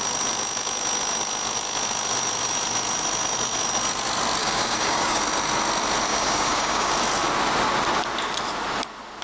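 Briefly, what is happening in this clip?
Stainless steel sink laser welding machine running during a weld: a steady machine hum with hiss and a few constant tones.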